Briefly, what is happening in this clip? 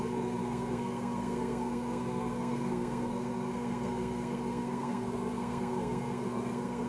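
Ankarsrum stand mixer running steadily, its motor humming as the rotating bowl kneads a large batch of bread dough.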